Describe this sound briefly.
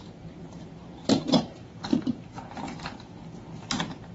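Scattered light clicks and knocks of small hard parts being handled as an RC truck's shock absorber is unbolted with a hex screwdriver and lifted off.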